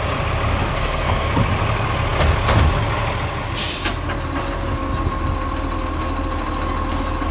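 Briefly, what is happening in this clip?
Side-loader garbage trucks running, with the diesel engine's steady low drone while the automated arm lifts and empties wheelie bins into the hopper, and a few sharp hisses or clunks along the way, some of them air brakes.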